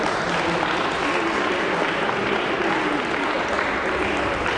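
A group of people applauding, steady clapping throughout.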